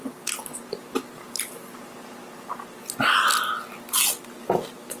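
A person eating close to the microphone: crunchy bites and chewing, heard as a handful of short, sharp clicks, with a longer noisy rush about three seconds in and a loud crunch just after.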